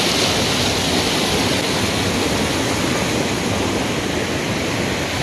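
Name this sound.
stream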